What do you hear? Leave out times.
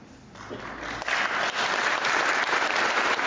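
Audience applauding.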